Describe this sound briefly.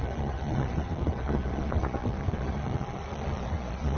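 Small motorboat's engine running at a steady cruising pace, a constant low drone, with the wash of water churning in its wake.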